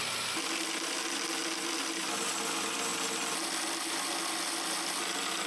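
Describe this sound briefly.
Vintage ship saw, a huge band saw driven by a three-phase motor, running with a new blade and cutting through a timber slab as a steady mechanical running and sawing noise. The new blade is cutting easily.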